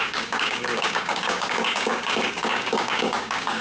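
Scattered clapping from a church congregation, faint and irregular, with a few quiet voices underneath.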